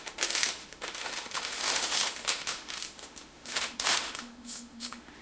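Clear plastic bag crinkling in irregular bursts as a camera lens hood is pulled out of it.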